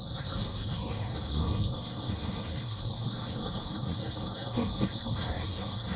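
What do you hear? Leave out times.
Steady high-pitched insect chorus with low rumbling noise underneath.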